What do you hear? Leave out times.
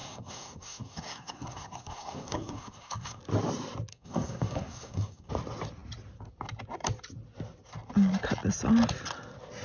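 Paper rubbing and rustling as a glued strip of old book page is pressed and folded over the edge of a card cover.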